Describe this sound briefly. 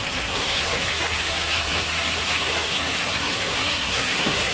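A steady, even hiss like running water.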